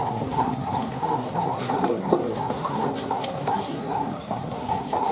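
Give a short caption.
Water gushing from a hose over a whole scraped goat carcass, splashing onto the table and running off into a basin below.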